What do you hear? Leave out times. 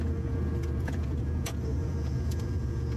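Forestry harvester's diesel engine running steadily under a constant hydraulic whine while the harvester head works, with three sharp clicks spread through it.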